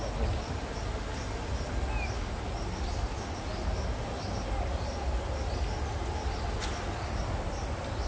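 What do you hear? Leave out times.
Outdoor ambience.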